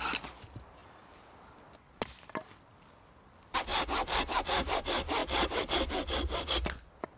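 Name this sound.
hand saw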